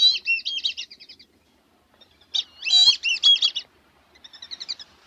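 A bird singing in short, high, rapid warbling phrases, four of them with pauses between, the last two fainter.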